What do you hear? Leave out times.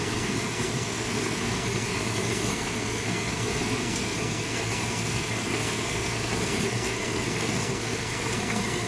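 Tractor-driven maize thresher running steadily: a loud, continuous machine noise over a constant low hum.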